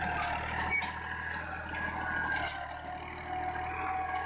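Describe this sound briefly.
Farm tractor's diesel engine running steadily under load as it pulls a tine cultivator through the soil.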